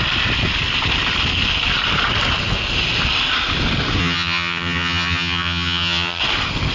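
Wind rushing over an action camera's microphone on a mountain bike riding down a dirt trail at about 20 km/h, a steady rumble mixed with the hiss of tyres on loose dirt and frequent small knocks from the bike.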